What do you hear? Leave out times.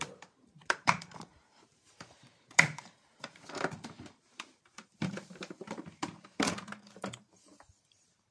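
Irregular plastic clicks, knocks and rattles from handling a Numatic Henry vacuum cleaner's parts, its motor top and tub, with the motor switched off.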